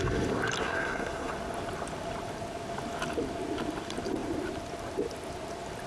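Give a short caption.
Underwater surf on a shallow reef flat.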